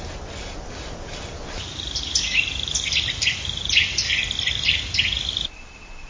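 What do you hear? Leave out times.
Outdoor nature ambience edited in abrupt cuts.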